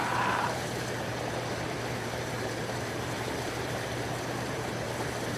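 Hot tub jets running: a steady rush of churning water over a constant low hum from the jet pump motor, with a short higher-pitched sound just under half a second in.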